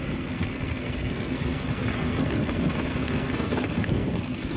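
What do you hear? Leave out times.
Mountain bike rolling fast over a loose dirt trail: continuous tyre and trail noise with a steady hum and scattered knocks and rattles from the bike.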